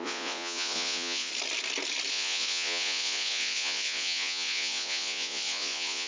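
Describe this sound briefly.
Industrial twin-shaft shredder chewing up a sheet-metal desktop computer case.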